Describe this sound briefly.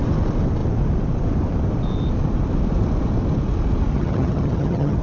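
Steady riding noise from a KTM Duke 390 motorcycle under way: constant wind rush over the camera's microphone mixed with the engine's running noise.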